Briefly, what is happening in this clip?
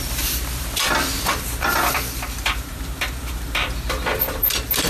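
Industrial leather sewing machine stitching a shoe's toe cap back on: a low steady motor hum under needle strokes.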